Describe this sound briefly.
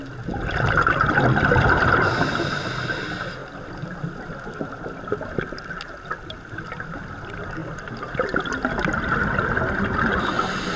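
Scuba diver exhaling through a regulator underwater.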